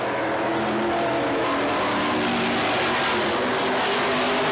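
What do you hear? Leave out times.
Engines of several dirt-track modified stock cars racing through a turn, their engine notes overlapping at different pitches and rising and falling as the cars pass.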